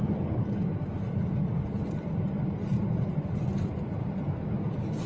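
Steady low rumble of cabin noise in a Boeing 737-800 taxiing after landing, its engines running, with a few faint clicks over it.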